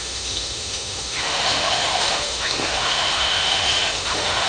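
Water churning and splashing as the treads of a Hot Wheels RC Terrain Twister amphibious toy paddle it across a swimming pool, getting louder about one and a half seconds in, over a steady trickle of water.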